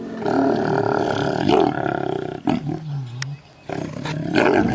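A lion roaring and growling in long, deep calls, broken by a short pause a little past the middle.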